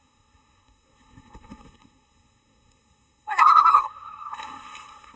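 Common loon calling: about two-thirds of the way in, a loud, rapidly wavering cry, the loon's tremolo, which runs into a steadier held note that fades out. The tremolo is the call of an agitated or alarmed loon.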